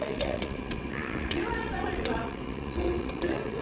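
A built-in electric oven's control panel clicking as its timer is set to five minutes: a scatter of short, sharp ticks, irregularly spaced, a few a second.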